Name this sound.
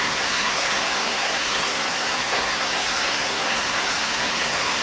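stream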